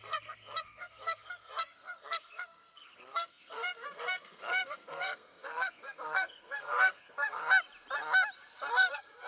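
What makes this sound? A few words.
goose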